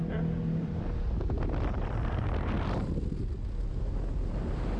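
Motorboat running across the water: a steady engine hum under the rush of water and wind buffeting the microphone. About three seconds in, the sound changes to a fuller rush of wind and water as the boat speeds past.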